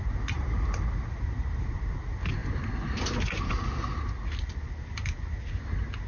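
Small clicks and clinks of tiny gears and parts being handled and pushed into a model locomotive's plastic motor bogie, the sharpest click about three and a half seconds in.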